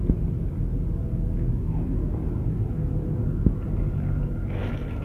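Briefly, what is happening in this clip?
Steady low background rumble.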